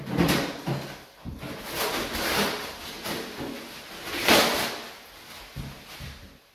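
Clear plastic shrink-wrap crinkling and rustling in irregular bursts as it is pulled off a white wire closet shelf, the loudest rustle about four and a half seconds in.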